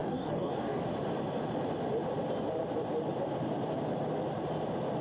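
Steady low rumbling noise that holds at an even level, with no distinct events.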